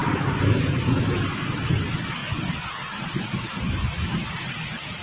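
Storm wind gusting through trees, the leaves rustling, with low gusty wind noise on the microphone that eases toward the end. Over it a small bird gives short high chirps that drop in pitch, about once a second.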